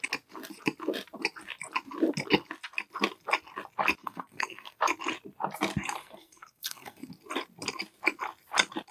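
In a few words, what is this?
chewing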